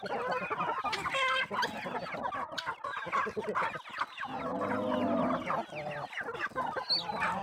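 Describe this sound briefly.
A mixed flock of chickens and helmeted guineafowl clucking and calling, many birds at once, the calls overlapping continuously.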